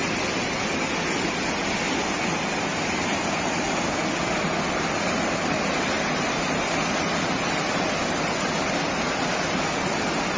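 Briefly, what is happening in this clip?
Steady rush of a small waterfall cascading over rocks.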